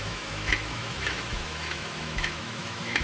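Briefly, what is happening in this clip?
Ground chicken, bell pepper and onion sizzling steadily in a stainless steel frying pan, with a series of short crunching clicks from a hand-twisted pepper grinder over the pan.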